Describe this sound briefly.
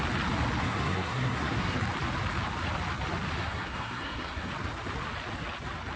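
Wind rushing and buffeting over the microphone of a motorcycle riding at road speed.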